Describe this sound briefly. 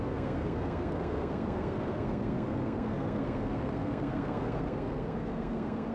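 Atlas V rocket's RD-180 main engine and two solid rocket boosters firing during liftoff: a steady, deep rumble of rocket exhaust noise.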